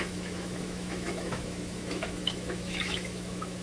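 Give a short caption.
Rinse water from an emptied tomato sauce can pouring and dripping into a crock pot of beans, with scattered light clicks and taps.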